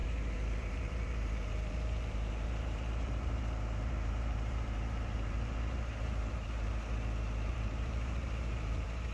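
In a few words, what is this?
boat engine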